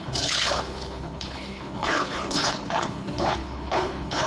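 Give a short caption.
A spoon stirring and scraping against a metal kadai through boiled chana dal and melting sugar.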